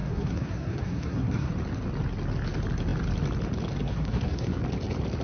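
Wind buffeting a phone's microphone in the open: a steady, uneven rush that is heaviest in the low end.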